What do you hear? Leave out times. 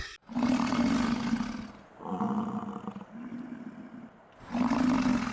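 A series of separate animal calls.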